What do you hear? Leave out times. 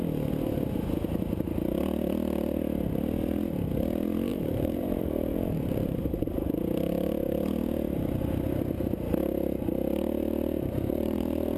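Dirt bike engine running under throttle, heard from the rider's own onboard camera, its pitch rising and falling with throttle changes along the trail.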